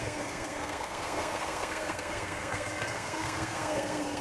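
LEGO 9V train motor running steadily as the 4561 Railway Express locomotive pulls its cars around the track, giving a faint even whine over a low rumble.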